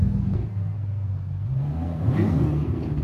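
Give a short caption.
Audi R8's V10 engine being blipped.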